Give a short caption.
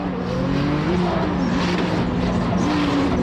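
Twin-turbo 3.8-litre V6 of a Hyundai Genesis Coupe drift car, its revs rising and falling again and again as it slides, with the rear tyres squealing and spinning throughout.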